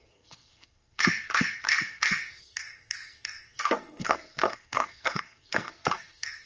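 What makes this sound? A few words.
clicks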